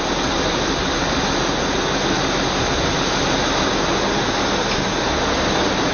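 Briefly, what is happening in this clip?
Steady, loud machine drone of a pushback tug coupled to an Airbus A330.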